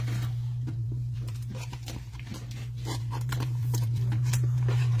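Gloved hands handling a trading card and its plastic sleeve, with faint rustles and small clicks of plastic and card stock, over a steady low hum.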